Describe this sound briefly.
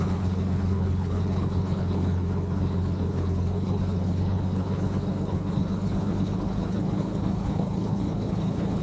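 Dodge M37 truck's flathead straight-six engine running at a steady low speed as the truck crawls along a muddy trail.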